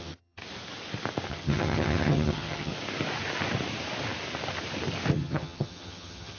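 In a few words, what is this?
galloping horses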